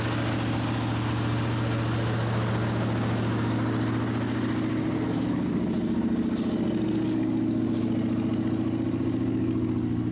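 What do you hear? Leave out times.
The 5.7-litre LT1 V8 of a Chevrolet Caprice idles steadily; the owner says its idle will not settle at the proper rpm.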